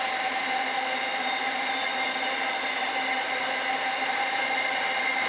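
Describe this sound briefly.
Grain hopper wagons of a freight train rolling past at close range: a loud, steady rush of steel wheels on rail with a constant whine held through it.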